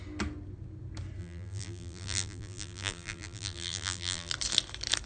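A trading-card pack's plastic wrapper being torn and peeled open by hand, with a quick run of crinkling crackles from about two seconds in.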